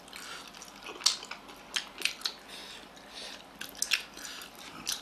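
Close-up eating sounds: biting into and chewing steamed egg momos dipped in soupy jhol achar, with several short wet mouth clicks and smacks scattered through.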